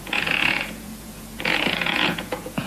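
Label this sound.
clockwork automaton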